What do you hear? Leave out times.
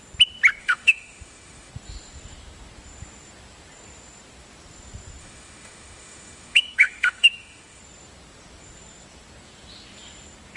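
Caged call bird of the kind Thai keepers call nok dok taeng, giving short bursts of three to four quick, loud whistled notes that fall in pitch.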